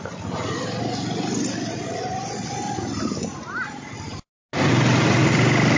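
Motor scooter engine running while being ridden along a road. The sound cuts out briefly about two-thirds through and comes back louder.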